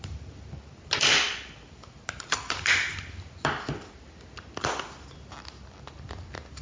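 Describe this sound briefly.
A velvet-covered lipstick case being handled and pulled apart by hand: a series of sharp clicks and snaps of its metal and plastic parts, a few with a short scraping tail.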